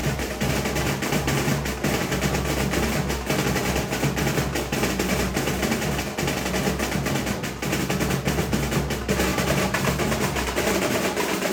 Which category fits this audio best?
Soundscapes > Urban